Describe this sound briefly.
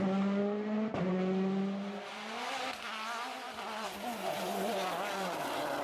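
Hyundai i20 WRC rally car's turbocharged four-cylinder engine revving hard through a hairpin, its pitch dropping and climbing again and again through the gear changes.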